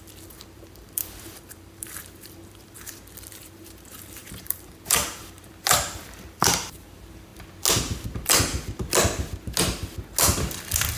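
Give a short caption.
Glitter slime full of sequins and beads being squeezed and kneaded by hand, giving soft sticky crackles and clicks.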